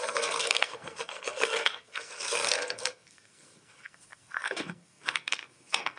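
Crinkling, crushing handling noise for about three seconds, then a few short clicks.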